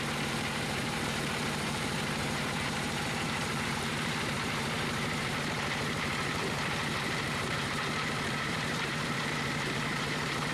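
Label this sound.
sawmill engine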